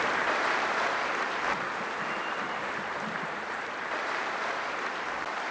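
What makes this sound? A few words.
audience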